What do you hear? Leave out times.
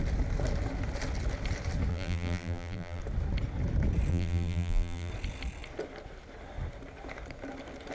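Hardtail mountain bike (Marin Bobcat Trail 5) ridden over a dirt singletrack: a steady rumble of tyres on the trail and wind on the microphone, with frequent small clicks and rattles from the bike.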